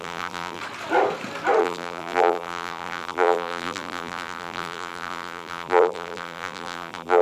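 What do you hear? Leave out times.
A dog barking repeatedly: about ten short barks at uneven intervals.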